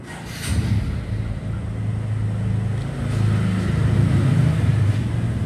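A motor vehicle's engine running with a low, steady rumble. It comes in about half a second in, grows louder toward the middle and eases slightly near the end, like a vehicle passing by.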